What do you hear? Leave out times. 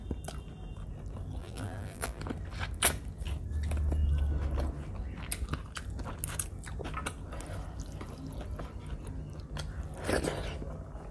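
Close-miked mouth sounds of a person eating rice and chicken curry by hand: chewing with a steady run of small wet clicks and several louder ones spread through.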